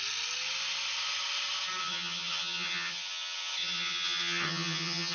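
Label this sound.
angle grinder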